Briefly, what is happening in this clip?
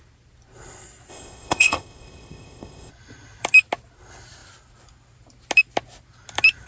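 Button presses on a Foxwell AutoMaster Pro OBD2 scanner's keypad.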